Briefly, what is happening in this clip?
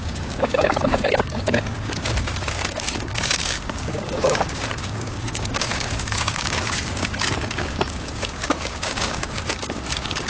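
Scattered rustling, scraping and knocking as insulation board offcuts and a foil-covered wheel arch box are handled against a van's bare metal wall, with a few louder bumps spread through.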